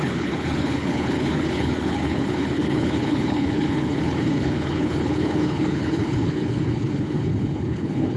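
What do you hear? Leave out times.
Kubota DC-95 rice combine harvester's diesel engine and machinery running in a steady, unbroken drone as the tracked machine crawls through a muddy paddy.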